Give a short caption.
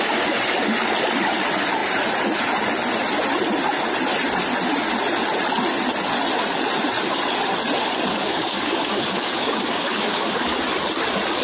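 Shallow river running fast over a pebble bed, giving a steady rushing, babbling water noise.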